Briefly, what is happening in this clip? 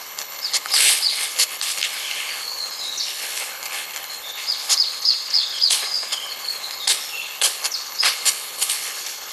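Rural outdoor ambience: birds chirping in short trills over a steady, high, thin insect drone.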